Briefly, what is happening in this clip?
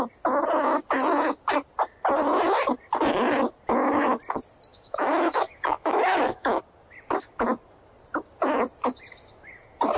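Squirrel chattering.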